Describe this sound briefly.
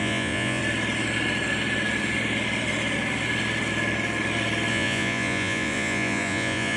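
Diesel engine of a heavy road-construction machine running steadily: a low hum with a thin, steady high whine above it.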